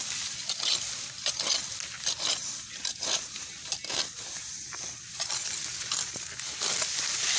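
Hand sickle cutting grass stems close to the ground: repeated short crunching rips with rustling, roughly two a second and uneven, thinning out for a while around the middle.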